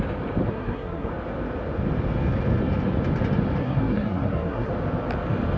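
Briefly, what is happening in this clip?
Electric InterCity 225 train pulling out slowly, its Mark 4 coaches rolling past: an uneven rumble of wheels on rail with a faint steady whine.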